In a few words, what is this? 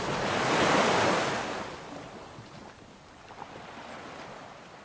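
owl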